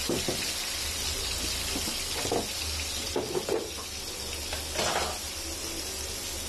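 Ground onion-tomato paste sizzling in hot oil in a nonstick frying pan, with a handful of short knocks of utensils against the pan.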